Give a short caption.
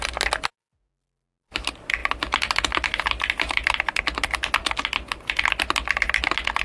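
Fast continuous typing on mechanical keyboards, a dense stream of key clicks.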